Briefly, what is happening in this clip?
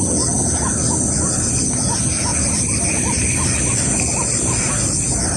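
Pond-side dawn ambience.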